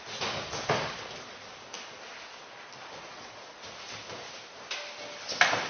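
Two fighters sparring barefoot on gym mats: two short bursts of scuffing and thuds from footwork and blows, about a second in and again near the end, with a couple of single knocks between.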